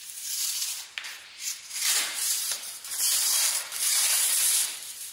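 Rustling and scraping of a sheet of artificial leather being handled and peeled away from a cut shape by hand, in several short, faint bursts.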